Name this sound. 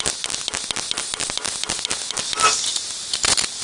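air rifle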